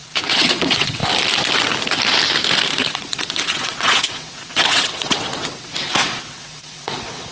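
Plastic bags crinkling and rustling as they are handled, in uneven bursts for about six seconds, with one sharp click near the end.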